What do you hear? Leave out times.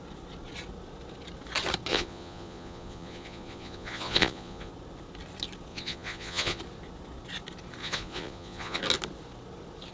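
Paper pages of a spiral-bound desk calendar being turned by hand.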